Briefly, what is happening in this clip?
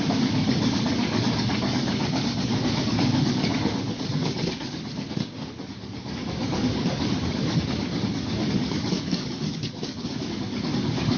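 Harz narrow-gauge train running, heard from an open carriage window.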